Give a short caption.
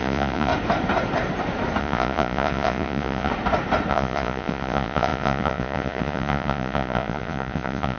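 Three-cylinder steam locomotive 46100 'Royal Scot' working hard past with a heavy exhaust.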